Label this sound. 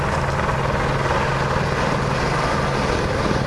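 helicopter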